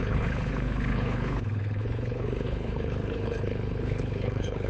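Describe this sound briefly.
ATV engine running steadily under way.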